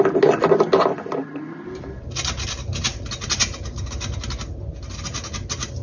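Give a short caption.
Kitchen baking handling: a bowl and utensils clinking and scraping.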